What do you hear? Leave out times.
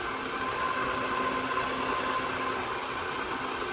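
KitchenAid bowl-lift stand mixer running steadily, its motor driving the flat beater through thick cookie dough in the stainless steel bowl.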